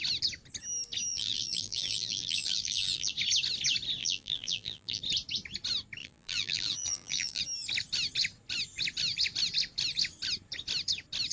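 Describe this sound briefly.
Bar-winged prinia (ciblek) singing.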